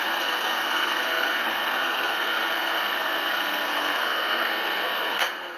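Half-horsepower two-pole single-phase induction motor running steadily, spinning an engine valve in a drill chuck while wet-and-dry paper rubs on the valve stem. About five seconds in there is a sharp click, and the sound then dies away quickly.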